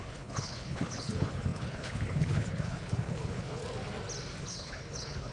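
Hoofbeats of a horse loping on soft arena dirt, followed by a louder, rougher stretch of scuffing and thudding about one to three seconds in as the horse comes to a stop.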